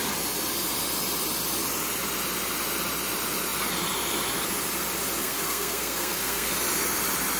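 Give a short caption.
Shark Stratos upright vacuum running with its air-driven turbo brush on the hose, being run over couch upholstery. There is a steady motor and airflow noise with a hiss of air bleeding through the suction-control valve.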